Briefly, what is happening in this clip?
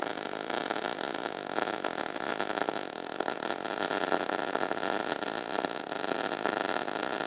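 MIG welding arc with C25 shielding gas crackling and sizzling steadily as a bead is run across quarter-inch plate, set at 325 inches per minute wire feed and 21 volts.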